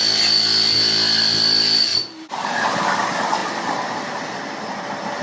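A Hilti demolition hammer chiselling up pebble tile and mortar, its motor running with a steady high whine, stops about two seconds in. A steady rushing noise carries on after it.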